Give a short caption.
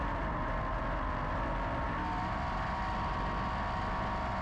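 410 sprint car's V8 engine heard onboard from a roll-cage-mounted camera, running hard at a near-steady high pitch, with wind buffeting the microphone.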